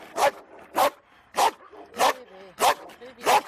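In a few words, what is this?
dog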